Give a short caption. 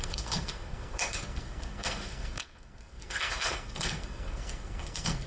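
A rabbit gnawing and tugging at a brown scrap, giving irregular crisp clicks and crunches.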